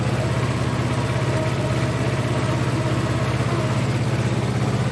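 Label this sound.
tractor engine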